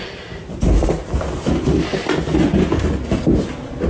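A cat batting a balloon around: a series of soft thumps and knocks, loudest about a second in and several more through the middle.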